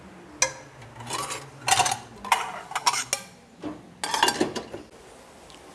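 Cookware and utensils clattering, a run of sharp clinks and knocks of metal on metal. It starts just under a second in and stops about five seconds in.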